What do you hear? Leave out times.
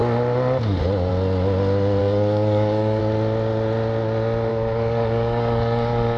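Yamaha XJ6 inline-four motorcycle engine through a de-baffled exhaust, cruising at a steady engine speed.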